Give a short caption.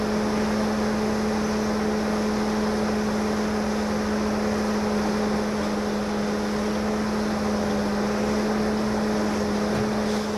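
Steady machine hum held at one constant pitch throughout, with a rushing noise over it and only small dips in level now and then.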